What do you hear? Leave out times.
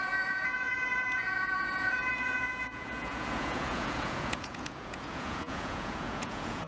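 Dutch ambulance siren sounding as the ambulance drives on an emergency run, its tones switching back and forth between two pitches.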